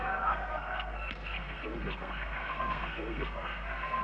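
A flock of geese honking, many short calls overlapping, loudest just after the start, over a steady low hum.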